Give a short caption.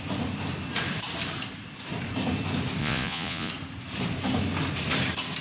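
Wire mesh welding machine running: a steady mechanical rumble broken by repeated short hisses.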